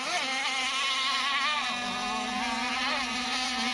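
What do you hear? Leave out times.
Small high-revving engines of radio-controlled model racing boats running flat out on the water, their pitch rising and falling as the boats pass and turn, with more than one engine heard at once.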